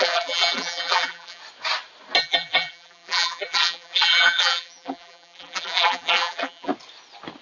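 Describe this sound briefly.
Scattered clinks and knocks of hollow clay bricks being handled and set in a wall during bricklaying, short sharp sounds separated by brief pauses.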